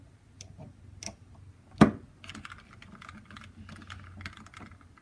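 Flathead screwdriver turning the small cord-terminal screws in an audiometer headphone: light scattered clicks and scraping of metal on the screw heads, with one sharper click about one and a half seconds in and busier small ticking after it.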